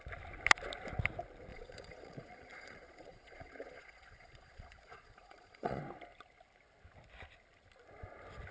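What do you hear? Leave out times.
Muffled water sloshing and gurgling around a GoPro camera's waterproof housing underwater. It swells a few times and has a few sharp knocks against the case.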